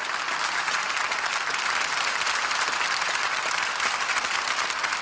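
Studio audience applauding steadily, heard through an old 1950 radio transcription disc recording.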